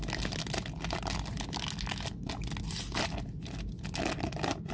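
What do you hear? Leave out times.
Foil wrapper of a Panini Select UFC trading-card pack being torn open and crinkled by hand.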